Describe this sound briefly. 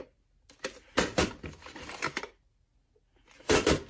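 A VHS cassette and its sleeve being handled: scattered clicks and rustling of plastic.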